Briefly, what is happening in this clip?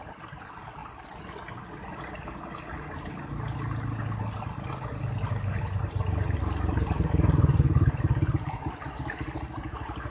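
Steady rush of water spilling over rocks into a small irrigation channel pool.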